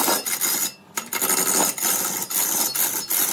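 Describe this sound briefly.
A tool working a piece of wood.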